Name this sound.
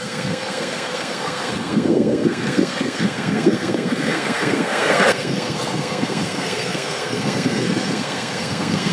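inline skates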